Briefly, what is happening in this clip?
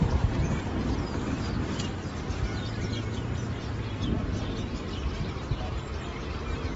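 Outdoor field ambience: a low rumble on the microphone with faint, scattered bird chirps.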